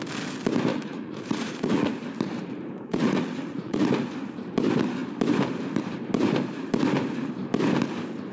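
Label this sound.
fireworks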